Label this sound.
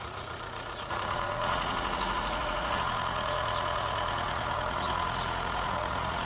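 tractor engine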